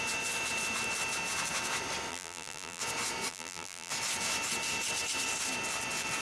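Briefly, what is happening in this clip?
A paintbrush stroking paint onto a carved wooden snake: a quick run of soft brushing scrapes over a faint steady high whine.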